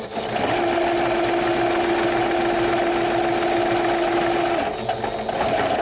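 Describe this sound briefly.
Singer domestic sewing machine, fitted with a walking foot, running steadily as it straight-stitches through a quilt sandwich.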